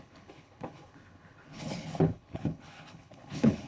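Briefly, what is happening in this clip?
Cardboard film box sets being slid out of and pushed back onto a wooden shelf: a few dull knocks with scraping between them, after a short quiet start.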